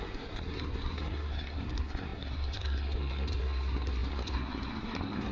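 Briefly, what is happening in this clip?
Steady rush of wind and road noise over the low drone of a Triumph Tiger 1200's three-cylinder engine, heard from a helmet-mounted camera at a cruising speed of about 40 on a wet road. Small crackles of raindrops hitting the microphone are scattered throughout.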